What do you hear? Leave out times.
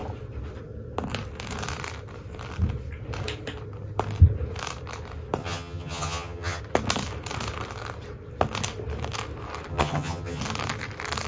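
Irregular scratching and rustling on a corrugated-cardboard cat scratcher, in short bursts with a few sharp clicks.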